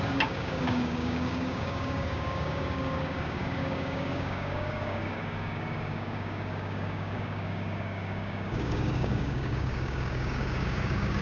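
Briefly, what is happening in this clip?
Cat 385C LME hydraulic excavator's diesel engine running under working load, its pitch rising and dipping.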